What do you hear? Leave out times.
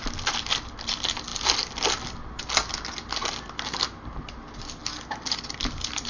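Topps Chrome baseball card pack wrappers crinkling and tearing, with stiff cards clicking and sliding against each other as stacks are flipped through by hand in irregular bursts.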